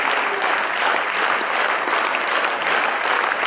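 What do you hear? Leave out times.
Large theatre audience applauding continuously at an opera curtain call.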